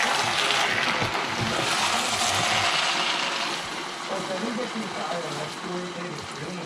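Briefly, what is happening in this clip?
Black glutinous rice in a coconut-milk and sugar syrup sizzling in a wok, stirred and turned with two wooden spatulas. The hiss rises and falls in waves. The rice is being stirred constantly to soak up the syrup and keep it from sticking.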